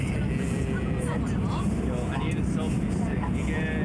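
Subway train running, heard from inside the carriage as a loud, steady low rumble. Voices are heard over it.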